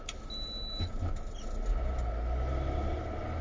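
Hino 500 FM260JD truck's diesel engine heard inside the cab, running steadily with road noise. Its low drone grows stronger about halfway through as it pulls in gear. A short high beep sounds about half a second in.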